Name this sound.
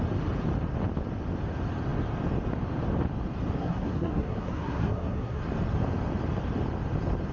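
siren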